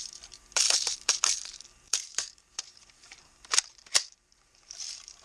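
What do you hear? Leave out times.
Airsoft pump-action shotgun being loaded and handled.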